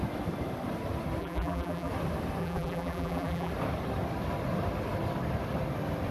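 Water gushing out of the Tanda Dam outlet and churning down the channel: a steady, loud rushing.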